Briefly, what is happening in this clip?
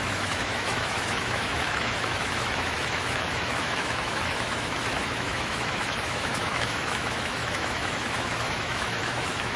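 Steady rain falling, an even hiss that holds constant with no thunder or sudden drops standing out.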